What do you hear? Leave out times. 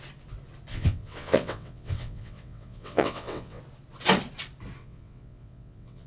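Foil trading card packs handled and stacked on a table: irregular crinkling of the wrappers with taps and knocks as the packs are set down.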